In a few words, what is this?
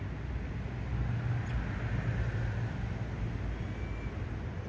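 vehicle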